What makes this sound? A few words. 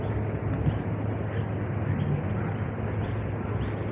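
traffic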